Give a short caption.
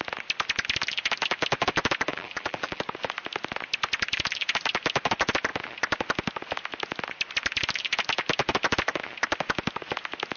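Japanese house bat (Japanese pipistrelle) echolocation calls, brought down into the hearing range.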